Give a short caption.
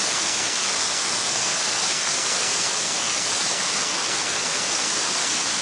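Waterfall pouring down a rock face into a shallow, stony stream, with the water rushing over the rocks below: a steady, unbroken rush of water with a bright hiss.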